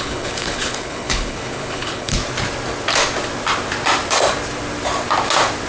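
Stiff chrome trading cards being flipped through by hand, one card slid behind another, making a series of irregular short clicks and swishes.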